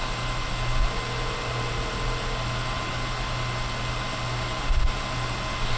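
Steady low electrical hum over a faint even hiss, with a brief low thump about four and a half seconds in.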